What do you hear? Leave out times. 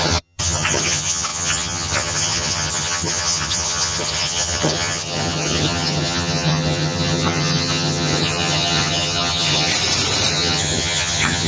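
Rui fish steaks sizzling in hot oil in an iron kadai, a steady hiss with small spits and crackles.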